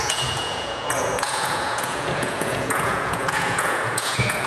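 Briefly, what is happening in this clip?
Table tennis rally: the ball clicking off the bats and the table, hit after hit at an uneven pace, with voices talking alongside.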